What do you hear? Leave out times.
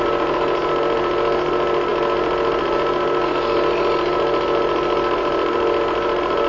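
Movie projector running: a steady motor-and-fan whirr with a few constant tones, unchanging throughout.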